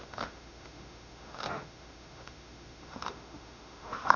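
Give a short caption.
Fillet knife cutting and scraping along a sunfish's rib cage and through its scaled skin on a plastic fish-cleaning board: short scrapes and cuts at irregular intervals.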